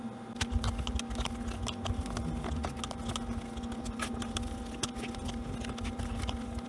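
Hands working on the plastic case of a fishfinder on a workbench: scattered small clicks and a low rubbing rumble as it is wiped down or unscrewed. A steady low hum runs underneath.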